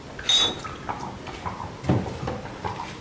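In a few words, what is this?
espresso machine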